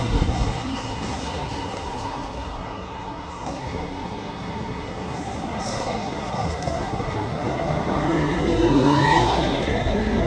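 AnsaldoBreda tram approaching and passing close by: a rumble of wheels on rail under the whine of its variable-frequency traction drive, whose several tones glide down in pitch. Loudest as it draws level, about nine seconds in.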